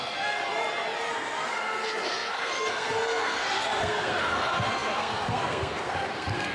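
A basketball dribbled on a hardwood court, the bounces coming in a regular run in the second half, over the steady chatter and calls of an arena crowd.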